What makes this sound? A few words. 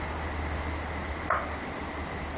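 knocking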